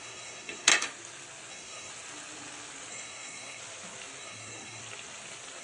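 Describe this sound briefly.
Cabbage, carrots and ground meat sizzling steadily in a frying pan.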